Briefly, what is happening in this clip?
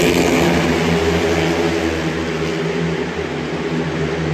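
Four 500cc single-cylinder speedway bikes racing.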